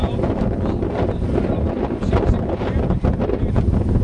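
Wind buffeting the camera microphone: a steady, loud, low rush.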